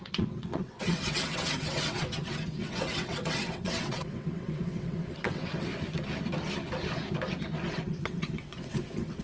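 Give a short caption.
Metal spoon stirring and scraping around a metal saucepan of sauce.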